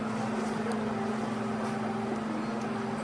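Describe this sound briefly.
A steady low mechanical hum, one constant droning tone with fainter tones above it, with a few faint small ticks.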